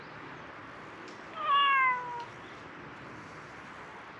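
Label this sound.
cat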